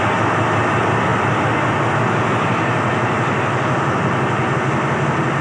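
Alsthom diesel-electric locomotive pulling a passenger train away from a station, its engine running with a loud, steady low drone as the locomotive and the first coaches roll past close by.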